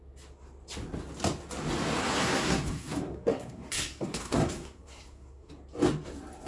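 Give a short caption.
Cardboard parts box being handled and opened.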